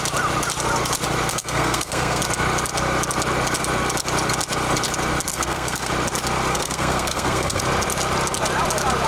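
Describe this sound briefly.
Hooves of a horse pulling a light two-wheeled rekla racing cart, clattering fast on the paved road, with voices going on over them throughout.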